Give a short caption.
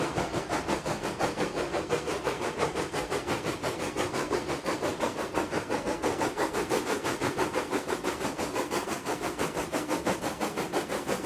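Rio Grande Southern #20, a 4-6-0 steam locomotive, working with a fast, even beat of exhaust chuffs that grows steadily louder as it approaches.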